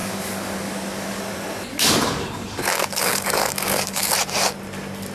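Crusty baguette crust crackling as a knife cuts into it: a sharp crack about one and a half seconds in, then a run of separate crisp crackles, over a steady low machine hum.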